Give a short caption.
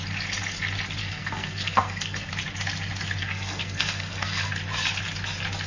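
Kitchen work over a low steady hum.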